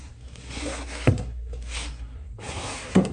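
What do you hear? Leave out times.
Cardboard box handled and moved on a wooden tabletop: repeated scraping and rustling of cardboard.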